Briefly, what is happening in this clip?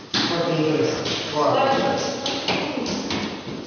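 Indistinct voices of people talking in a large, echoing hall, with a few taps or thumps.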